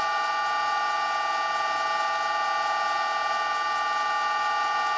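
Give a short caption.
An old metal lathe's headstock spindle running steadily in its freshly reassembled tapered bronze bearings, belt-driven by an electric motor, making a steady whine of several tones. This is a run-in test of the newly adjusted spindle, and little heat is building up in the bearings.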